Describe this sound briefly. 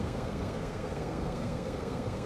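Muddy floodwater pouring over a submerged road and churning downstream: a steady, loud rush of water.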